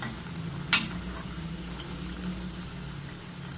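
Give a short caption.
Cheese arepitas deep-frying in hot oil, a steady sizzle, as a slotted spoon turns them in the pan.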